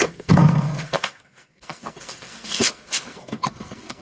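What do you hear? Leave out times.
Kitchen tap running into a stainless-steel sink in several bursts.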